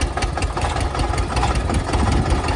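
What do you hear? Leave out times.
Tractor diesel engine running, its sound shifting abruptly several times.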